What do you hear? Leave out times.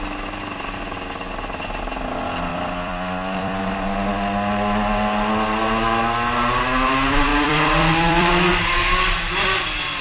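Two-stroke moped engine under way, heard from the bike: the revs fall and rise several times.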